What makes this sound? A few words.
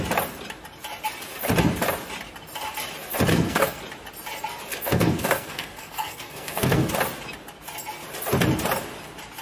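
stamping press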